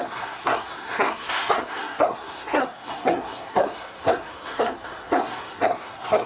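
Footsteps walking at a steady pace, about two steps a second, each step a short scuffing crunch.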